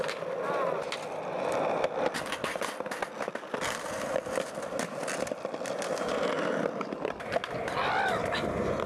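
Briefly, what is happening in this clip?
Skateboard wheels rolling on concrete, with many sharp pops, board slaps and landings scattered throughout, and trucks grinding along a concrete ledge.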